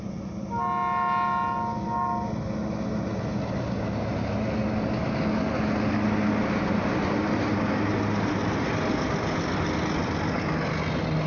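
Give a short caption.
Diesel freight locomotives passing close.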